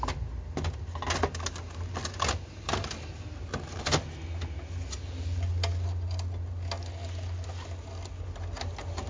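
Plastic clicks and knocks of a compatible CE285A-type toner cartridge being slid into an open HP LaserJet P1102 laser printer and seated by hand, thickest in the first half. A low steady hum runs underneath.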